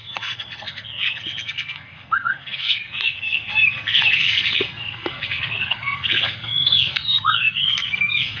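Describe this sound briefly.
Several wild birds calling: quick, sharp chirps and squawks one after another.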